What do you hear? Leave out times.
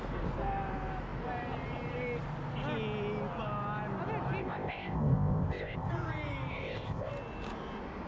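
Several people talking and calling out over one another, too indistinct to make out, over steady road traffic noise.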